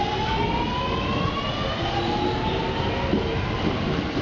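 Chūō–Sōbu Line local electric train pulling out of the platform: its traction motors whine in a rising tone that climbs, levels off and starts again lower about halfway through, over the rumble of the wheels on the rails.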